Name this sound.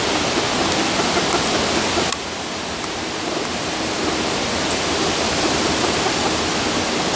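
noise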